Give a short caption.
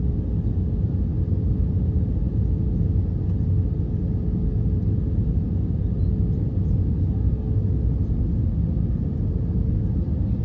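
Steady cabin noise inside an Airbus A320 in flight: a deep, constant rumble of the engines and the airflow.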